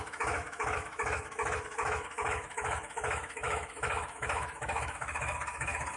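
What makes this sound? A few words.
tractor engine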